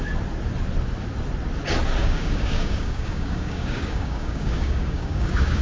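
City street traffic: a steady low rumble of cars driving past, with a vehicle's engine hum rising near the end.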